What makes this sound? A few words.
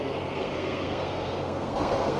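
river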